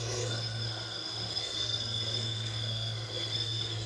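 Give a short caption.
An RC rock crawler's brushless motor and drivetrain whining as the truck creeps up rocks. The high whine rises and dips with the throttle, over a steady low hum.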